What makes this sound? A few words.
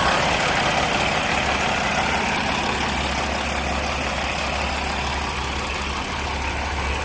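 truck engine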